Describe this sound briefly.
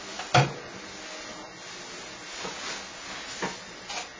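A few short clicks and rustles of hands working at hair.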